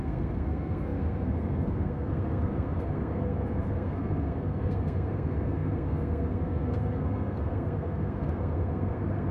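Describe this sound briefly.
Steady cabin noise of an Airbus A320neo in cruise, heard from a window seat: engine and airflow rush with a faint steady hum.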